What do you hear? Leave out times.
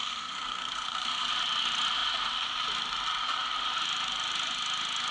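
Small dirt bike's engine running steadily while towing, heard together with the rolling rumble of a plastic toy jeep's wheels on asphalt.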